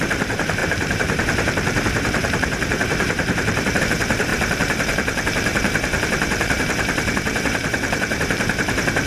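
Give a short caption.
Search and rescue helicopter in flight heard from its open door: a loud, steady, rapid rotor chop under a high, steady engine whine.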